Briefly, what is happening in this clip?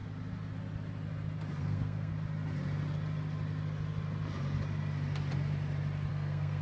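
Kubota tracked combine harvester's diesel engine running steadily as the machine drives across wet ground.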